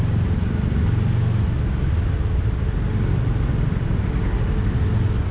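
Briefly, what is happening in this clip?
Rusi Cyclone 400S motorcycle being ridden in traffic: its engine runs with a low rumble that swells and eases several times as the throttle changes, over steady road noise.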